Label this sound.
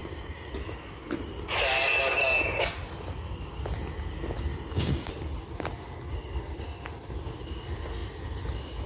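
cricket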